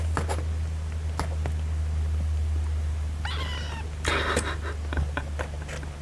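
Two-week-old kittens stirring in a cardboard box, one giving short, high, wavering mews about three and four seconds in. A few sharp clicks and a steady low hum run underneath.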